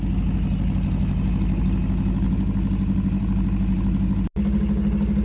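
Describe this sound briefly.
Honda CB550's air-cooled inline-four idling steadily through an aftermarket Moto GP Werks exhaust.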